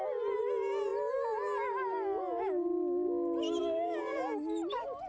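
A pack of Iberian wolves howling in chorus: several long howls at different pitches overlap, each gliding up and down.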